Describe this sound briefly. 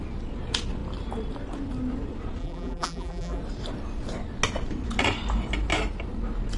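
Metal spoon and fork clinking and scraping on a ceramic plate, a handful of separate sharp clicks as food is cut and scooped.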